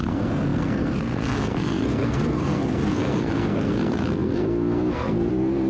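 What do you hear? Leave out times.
Onboard sound of a motocross dirt bike racing, its engine revving hard and dropping back again and again as the rider works the throttle and gears. Other dirt bikes are running close around it.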